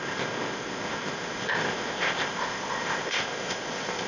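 A few faint clicks as a micro USB cable plug is pushed into a smartphone's port and the phone is handled, the sharpest click a little over three seconds in.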